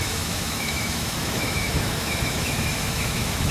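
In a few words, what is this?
golf putter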